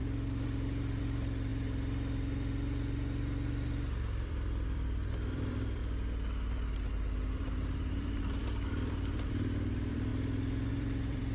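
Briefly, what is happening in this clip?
KTM 1290 Super Adventure R's V-twin engine pulling at low revs up a rough dirt track, the throttle rising and easing a little, with scattered knocks and rattles from the bike over the rocks and ruts.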